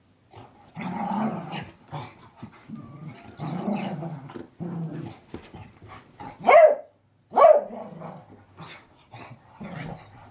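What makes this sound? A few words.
dog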